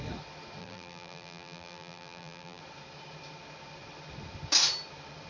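Hand tool and loose screws clinking and scraping on a steel panel, with one sharp metallic clatter about four and a half seconds in, over a steady electrical hum. A short low thump opens the clip.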